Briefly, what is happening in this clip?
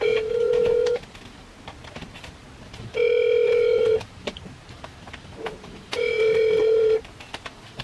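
Ringback tone of an outgoing phone call, heard through a smartphone's speaker.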